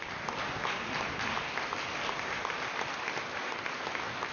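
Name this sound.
applause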